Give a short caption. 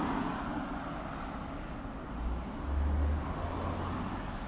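Street traffic.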